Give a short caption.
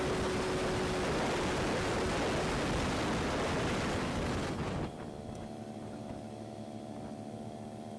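Honda CG125 single-cylinder four-stroke motorcycle engine under heavy wind noise while riding.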